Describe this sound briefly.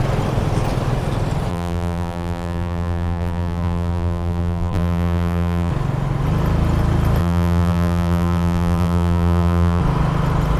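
A motorcycle's engine running steadily as it is ridden along a city road.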